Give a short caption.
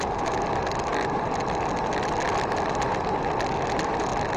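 Loud, steady rushing noise of a bicycle ride on a wet road, picked up by a bike-mounted camera: wind over the microphone and tyre hiss.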